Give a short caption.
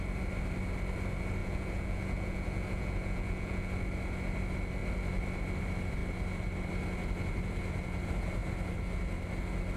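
Honda PCX160 scooter's single-cylinder engine running at a steady cruising speed, its pitch holding even, over a continuous low rush of wind and road noise on the action camera's microphone.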